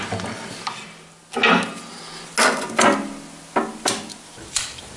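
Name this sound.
clock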